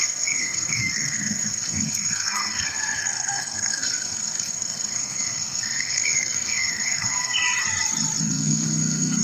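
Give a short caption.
Steady, high-pitched insect chorus with short wavering calls over it.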